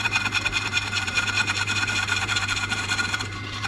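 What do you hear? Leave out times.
Cutting tool scraping and chattering steadily against dar wood while hollowing out the inside of a wooden pung vessel, over a constant low hum.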